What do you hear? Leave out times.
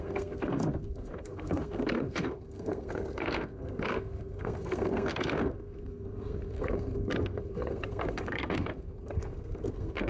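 Cast net full of small fish being handled on wooden deck planks: irregular rustles and sharp knocks and taps, with a steady low hum underneath.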